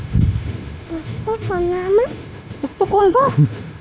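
A farm animal calling twice: a drawn-out call around the middle and a shorter, louder 'bah' near the end. A soft low thump comes about half a second in.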